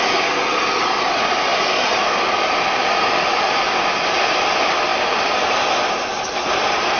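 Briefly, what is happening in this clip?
MSR PocketRocket canister stove burning steadily under the Esbit coffee maker, a steady rushing hiss of the gas flame while the water heats toward the boil.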